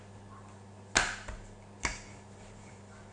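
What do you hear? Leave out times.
Sharp knocks and taps of a wooden rolling pin being handled on a wooden pastry board, about eight in all.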